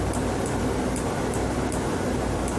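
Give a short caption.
Computer mouse clicking, about nine sharp clicks at irregular intervals, over a faint steady low hum.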